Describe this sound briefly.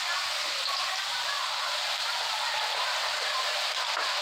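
Raw russet potato slices, a fresh batch just added, deep-frying in hot oil in a frying pan: a steady sizzle that slowly grows louder, with scattered pops and crackles.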